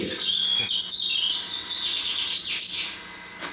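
Birds chirping in a run of wavering, high twittering calls on a nature documentary's soundtrack, played back through room speakers; the sound cuts out shortly before the end.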